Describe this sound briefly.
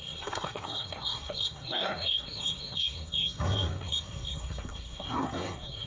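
Ducklings peeping in short high calls.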